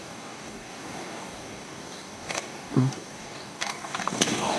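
A few scattered sharp clicks and a short low knock against a quiet background, with a brief rustle about four seconds in.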